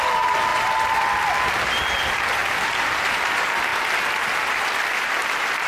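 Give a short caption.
Opera audience applauding steadily at a curtain call, with a few voices calling out over the clapping.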